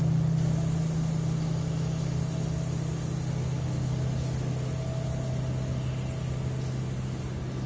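A steady low droning hum that fades slightly over the seconds, with an even high-pitched hiss above it.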